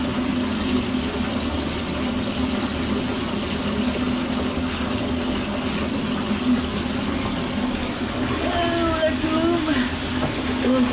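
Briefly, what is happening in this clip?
Bath faucet running: water pouring from the tub spout into a foam-covered bathtub as it fills, a steady rushing sound with a low hum underneath.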